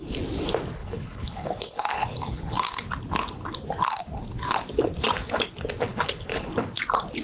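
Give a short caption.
Close-miked bites into a chocolate-coated ice cream bar: the hard chocolate shell with crunchy bits cracks and crunches in many sharp, irregular crackles, mixed with chewing.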